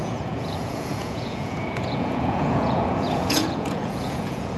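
Steady background hum, with a faint click about two seconds in as needle-nose pliers pull a spade connector off a run capacitor's terminal.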